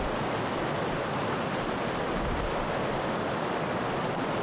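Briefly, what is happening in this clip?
Creek water rushing steadily.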